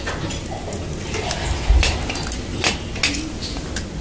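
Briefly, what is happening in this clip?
Screwdriver tightening a terminal screw on a 32 A miniature circuit breaker, with small clicks and scrapes of metal on plastic as the wire is handled.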